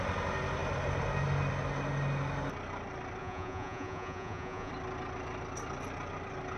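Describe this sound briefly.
Kubota 4WD tractor's diesel engine running steadily with the tractor bogged down, its rear wheels sunk in wet mud.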